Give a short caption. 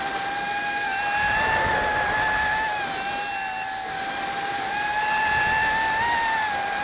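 ZMR150 mini quadcopter's brushless motors and propellers whining loudly, heard from the onboard camera.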